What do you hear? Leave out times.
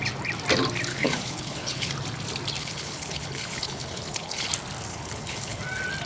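Tap water running and splashing onto freshly dug arrowroot as the roots are rinsed and scraped with a knife, with a few sharp knocks and scrapes. Ducks quack now and then in the background.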